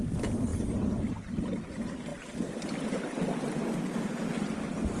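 Sea water washing and lapping against a barnacled rocky shore, a steady rushing noise with a few faint clicks.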